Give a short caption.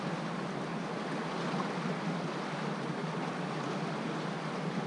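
River water flowing and lapping against a stone bank, a steady, even rush of water.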